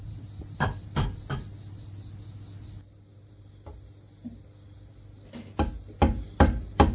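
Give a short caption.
Crickets chirring steadily over a low hum.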